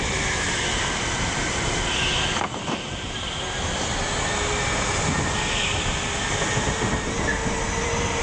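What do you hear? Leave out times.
Sodi RSX rental kart at speed, heard from on board: a steady whining drive note whose pitch rises and falls again and again as the kart speeds up and slows through the corners, with a few short higher squeals.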